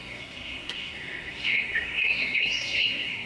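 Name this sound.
birds, food crunch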